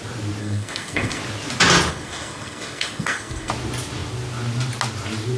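Ticking and clacking of a laser-cut MDF and acrylic wooden gear clock with a grasshopper escapement, a few sharp clicks at uneven intervals, with one louder knock about two seconds in.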